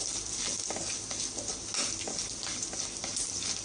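Sliced shallots and curry leaves sizzling in hot coconut oil in a non-stick frying pan, the tempering just turning light brown, while a wooden spatula stirs them, scraping and clicking against the pan. One sharper knock of the spatula about two seconds in.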